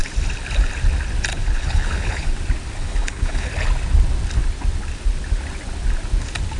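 Outdoor wind buffeting the microphone in an uneven low rumble, with a light hiss and a few sharp clicks.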